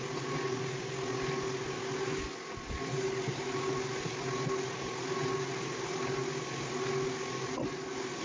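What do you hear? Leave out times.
Rotary floor buffer screening a hardwood floor: a steady motor hum with the abrasive plate grinding on the old finish.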